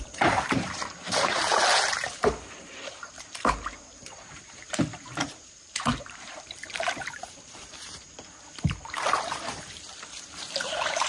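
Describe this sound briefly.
Irregular knocks and rustling.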